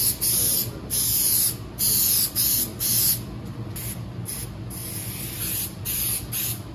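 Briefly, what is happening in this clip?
Aerosol spray-adhesive can hissing as headliner glue is sprayed onto the board.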